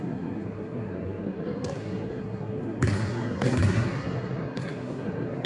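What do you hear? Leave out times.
A football striking and bouncing on a hard indoor futsal court, each hit echoing round the hall.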